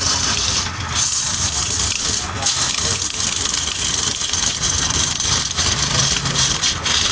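Turning gouge cutting into a block of wood spinning on a lathe: a steady hissing of shavings being peeled off, broken by a few short pauses as the tool eases off the wood.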